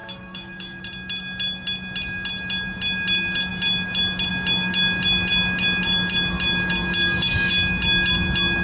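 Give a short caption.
Westinghouse Hybrid level-crossing bell ringing in rapid, steady strokes.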